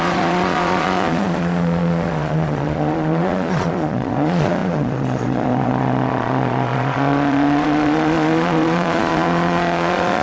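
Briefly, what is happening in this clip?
Saab 900 race car's turbocharged four-cylinder engine heard from inside the cabin, running steadily at high revs for a long stretch.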